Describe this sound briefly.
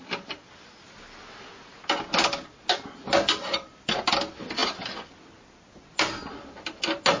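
Screwdriver levering and twisting at a stamped break-out slot cover in a computer case's sheet-steel rear panel: sharp metallic clicks, taps and scrapes in irregular clusters with short pauses, as the cover's tabs begin to work loose.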